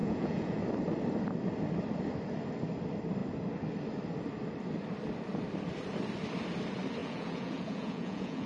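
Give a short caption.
Kawasaki-built Boeing 929 jetfoil Rainbow Jet under way: a steady rush of its gas turbines, waterjets and water, with wind on the microphone.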